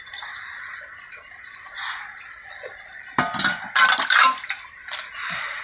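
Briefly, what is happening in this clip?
Steel cooking pot and ladle clinking and knocking as the pot of liquid is handled.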